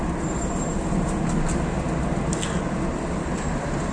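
Pigeons pecking seed off a tiled floor: faint, scattered soft ticks over a low, steady background rumble.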